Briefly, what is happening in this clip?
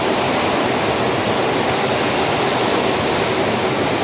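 Fast-flowing river rushing over rocks, a steady, even wash of water noise.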